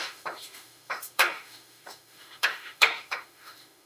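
Chalk on a blackboard during writing: a string of sharp, irregular taps and short strokes.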